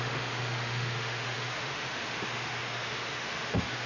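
Steady hiss of outdoor background noise, with one brief knock near the end.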